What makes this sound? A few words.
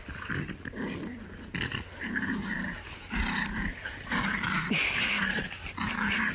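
dog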